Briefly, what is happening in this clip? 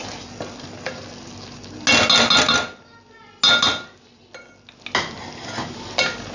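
Spatula stirring and scraping through a thick chicken masala in an aluminium pot, with a low sizzle of frying underneath and small scraping clicks.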